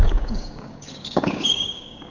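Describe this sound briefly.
Tennis rally on a hard court.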